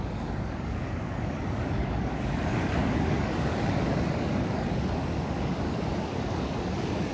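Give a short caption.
Sea surf breaking on a sandy beach.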